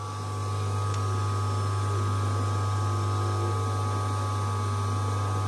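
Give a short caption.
Single-phase 220-volt capacitor-run electric motor of a class 10-B industrial fur sewing machine running steadily and driving the machine by belt, with a deep steady hum and a higher whine. It runs without problems. A couple of faint ticks come through over it.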